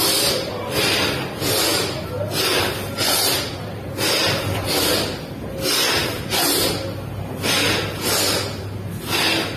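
A man breathing hard and rhythmically through the nose, about one short forceful breath every three quarters of a second. Each breath is paced to a quick side-to-side bending exercise: out as he bends to each side, in as he passes through the middle.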